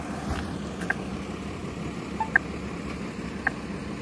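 Steady low rumble of road traffic at an intersection, with a refuse truck and a bus crossing. A few short, high chirps sound over it, the loudest near the middle.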